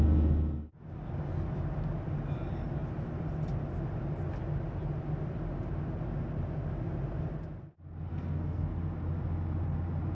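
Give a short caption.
Boeing 737-700 airliner cabin noise in flight: a steady low drone.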